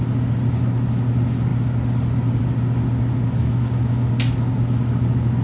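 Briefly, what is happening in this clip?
Steady low hum of a motor or appliance in the room, unchanging throughout.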